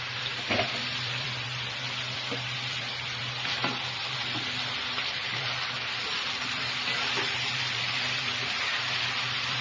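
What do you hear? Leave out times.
Chicken pieces with carrots and potatoes sizzling in an uncovered pot: a steady hiss, with a few sharp clacks of a utensil against the pot as the food is stirred. A steady low hum runs underneath.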